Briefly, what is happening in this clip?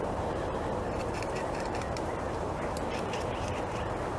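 A North American beaver gnawing on a tree branch: a steady crunching of teeth on wood, full of small sharp clicks.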